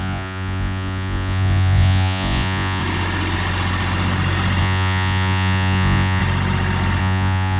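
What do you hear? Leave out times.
Ford 1710 compact tractor's three-cylinder diesel engine running under load as the front loader works, rising and falling in loudness.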